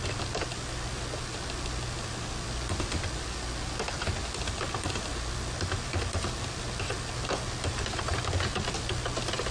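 Typing on a computer keyboard: irregular key clicks, some in quick runs, as a username and password are entered, over a steady low hum.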